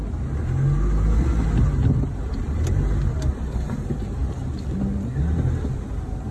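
Four-wheel-drive vehicle's engine running under load in slippery mud, heard from inside the cabin, its revs rising and falling as the driver works the throttle.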